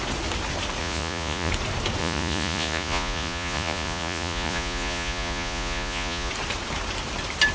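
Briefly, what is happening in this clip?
Steady rain pattering.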